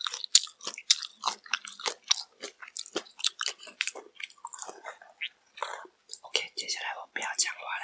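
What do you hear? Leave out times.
Close-miked chewing of crispy fried chicken.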